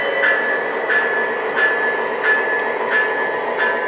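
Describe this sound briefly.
O-gauge model train rolling along three-rail track, heard from aboard: a steady rolling rumble and a high whine.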